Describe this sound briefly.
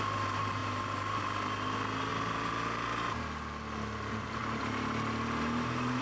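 BMW R1200GS boxer-twin engine running under way, its pitch rising and falling with the throttle through the bends, over a steady rush of wind and road noise. The sound shifts abruptly a few times.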